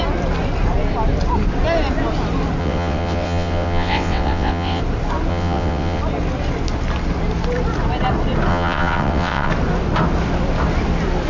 Vernazza, marina - ferry passengers
ferry arrives at the marina in Vernazza. The platform is lowered and passengers are leaving the boat.